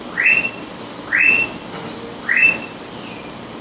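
A bird calling faintly: three rising whistled notes, each about a second apart.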